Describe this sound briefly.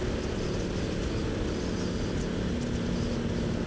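Yamaha R15 motorcycle's single-cylinder engine running steadily at cruising speed, mixed with a constant rush of wind noise.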